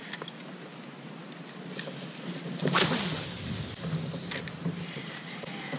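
A spinning fishing reel being worked: a sudden swish about two and a half seconds in, likely the cast with line paying off the spool, then a low steady whir with small ticks as the reel handle is cranked to retrieve the lure.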